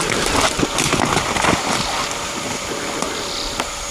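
Crackling and clicking from someone moving close to the microphone: a dense irregular run in the first two seconds, loudest about a second in, then a few single clicks.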